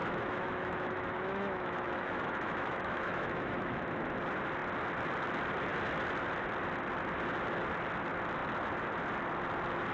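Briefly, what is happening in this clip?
Steady rush of wind and propeller-driven motor noise picked up by a camera on board a flying radio-controlled fixed-wing airplane.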